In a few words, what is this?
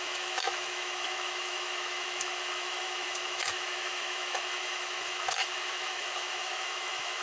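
tape backing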